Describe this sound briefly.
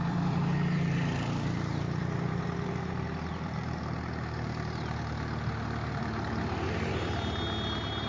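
Diesel tractor engines under heavy load, hauling sugarcane trolleys.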